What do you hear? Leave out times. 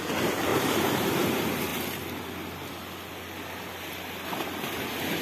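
Sea waves washing against rocks.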